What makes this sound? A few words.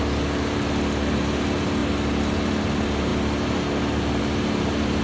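wood chipper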